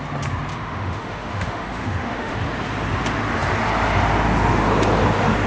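Road traffic noise: a passing vehicle swelling louder through the second half, over a low rumble, with a few faint clicks.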